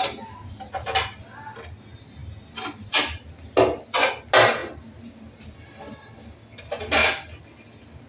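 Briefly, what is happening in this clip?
Hand scraper scraping and knocking against ceramic tile while spreading non-sag epoxy: a string of short, uneven strokes.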